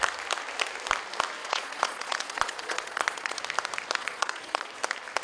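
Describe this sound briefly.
Audience applauding.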